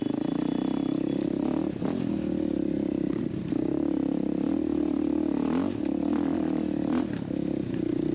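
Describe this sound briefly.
Enduro motorcycle engine running hard on a dirt trail, its pitch wavering with the throttle, with occasional knocks from the bike over rough ground.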